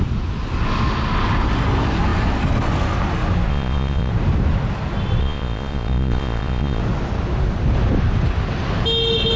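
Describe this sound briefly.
Street traffic: a steady low rumble of passing cars.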